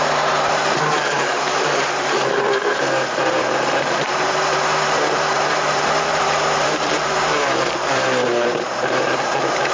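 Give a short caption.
Fieldmann FZD 4010-E electric garden shredder running, its blades chopping branches fed into the hopper.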